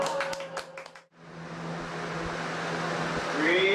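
Scattered audience clapping over a last guitar note that rings and dies away about a second in. After a brief drop, a man's voice comes in with a rising sung note near the end.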